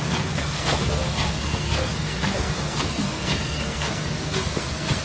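Norfolk & Western 611, a J-class 4-8-4 steam locomotive, working slowly under steam with a steady hiss and a regular beat about twice a second.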